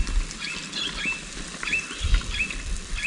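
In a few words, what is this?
bird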